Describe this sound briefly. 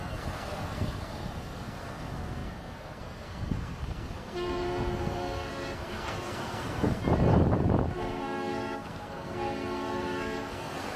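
Waves washing onto a sand beach, with two louder surges.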